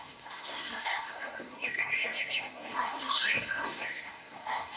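Baby squirrels (tupai celemes) squeaking, a string of short high chirps with a quick run of rising chirps around the middle.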